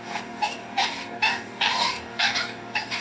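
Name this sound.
dog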